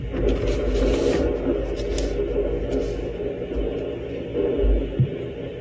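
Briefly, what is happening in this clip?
Tarot cards being slid across and set down on a woven placemat: quiet rustling and scraping with a few light taps.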